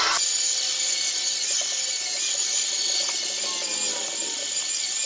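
Cordless angle grinder grinding the welded horseshoe steel held in a vise: a steady, high, hissing grind of the disc on the metal.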